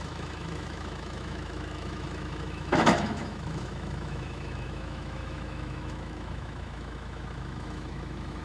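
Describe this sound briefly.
John Deere 410E backhoe loader's turbo diesel engine running under varying load as the machine is driven and its loader worked.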